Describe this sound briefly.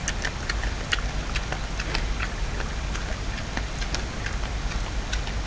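Wild boar rooting and feeding in leaf litter: irregular small crackles, clicks and snaps from its snout and mouth working the ground, over a steady low hum.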